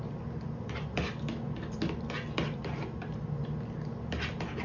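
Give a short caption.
Metal spoons clicking and scraping against plates while two people eat rice quickly, with chewing and lip-smacking.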